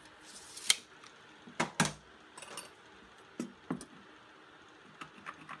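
Hand tools, a tape measure and a small metal-bladed square, being handled and set down on a plywood sheet. A handful of sharp clacks, the loudest about one and a half seconds in, then light ticks near the end.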